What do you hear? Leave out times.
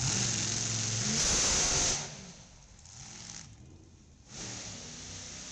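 Monster truck engine revving hard under acceleration.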